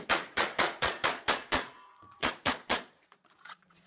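Pistol fired in rapid succession: about nine shots in under two seconds, a short pause, then three more quick shots, each with a sharp ringing crack.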